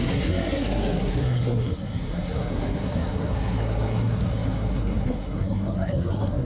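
Jeep Wrangler Rubicon engine running under load as the 4x4 crawls over rough ground and pulls away uphill, the revs rising and falling several times.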